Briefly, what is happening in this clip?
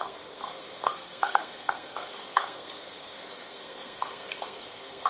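Two kittens eating wet cat food from a small bowl.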